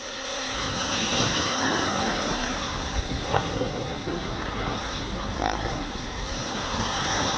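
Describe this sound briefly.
Radio-controlled model helicopter flying aerobatics, its rotor blades and motor whining. The sound swells and fades several times as it swoops close and pulls away.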